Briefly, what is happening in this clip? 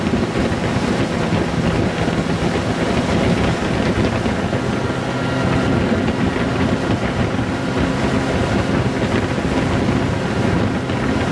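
Honda Gold Wing 1800's flat-six engine running at a steady cruising speed, a constant hum with wind rushing over the microphone.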